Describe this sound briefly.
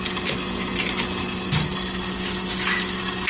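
Handling noise as a mesh screen over a fish pond is pressed down and a plastic chain is laid on it to hold it: a few short scrapes and rustles.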